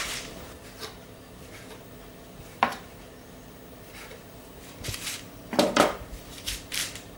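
Knife cutting soft potato gnocchi dough into pieces on a floured wooden bench. It is mostly quiet, with a single tap of the blade about 2.5 s in, then a run of knocks and scrapes from about 4.5 s in.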